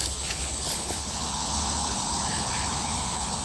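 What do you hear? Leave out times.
Summer woodland ambience: a steady drone of insects over a low rumble.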